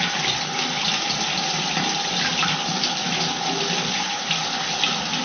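A tap running steadily, its water stream splashing over a baitcasting reel's parts held under it to rinse off sea salt.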